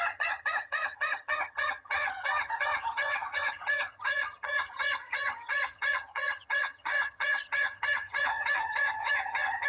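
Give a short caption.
Rooster giving a long 'laughing' crow, the drawn-out call of the Indonesian ayam ketawa (laughing chicken) type.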